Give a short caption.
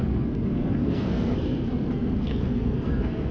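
Steady low rumble of an underground metro station.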